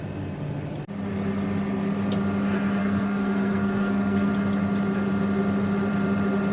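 A steady low electrical hum with a few fainter higher tones, starting suddenly about half a second in, with a few faint ticks over it.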